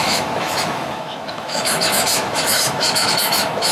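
Marker pen writing on flip-chart paper: short scratchy strokes as the letters are drawn, sparse and faint for the first second or so, then a quick, busier run of strokes from a little under two seconds in.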